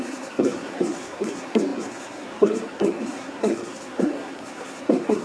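Marker pen writing on a whiteboard: a run of short, separate strokes, roughly two a second, with brief pauses between letters.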